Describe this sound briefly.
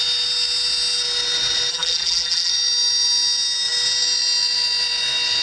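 CNC router spindle finishing its spin-down and falling quiet.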